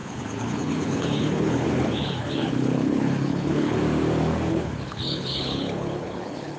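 A motor vehicle passing, its engine rumble swelling to its loudest about two and a half seconds in and then fading, with a few short high bird chirps over it.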